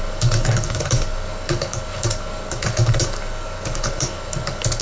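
Computer keyboard typing: faint, irregular keystroke clicks as a terminal command is typed out.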